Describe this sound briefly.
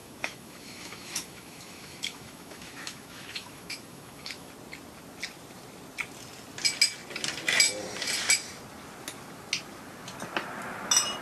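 Irregular clinks, taps and scrapes of chopsticks, metal tongs and bowls against a cast-iron pan of hot pot on a wood stove, with knocks as a split log is put into the stove's firebox with tongs.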